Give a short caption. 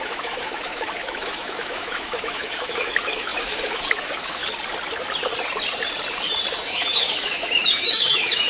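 Running water trickling steadily.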